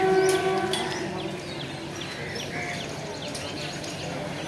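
A distant train horn holding one steady note, cutting off about a second in, as a train approaches the level crossing. Small birds chirp throughout.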